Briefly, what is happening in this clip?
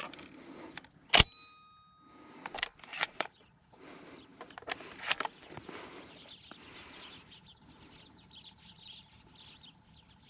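Footsteps and rustling through dry grass and weeds, broken by a few sharp clicks and knocks.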